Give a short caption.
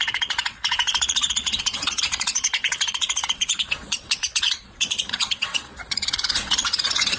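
A cage of budgerigars chattering and warbling in quick, busy chirps as they crowd a seed dish.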